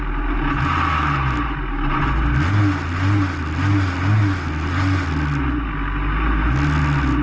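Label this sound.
race car engine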